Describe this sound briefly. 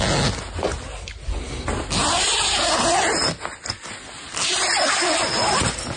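Sleeping bag being handled.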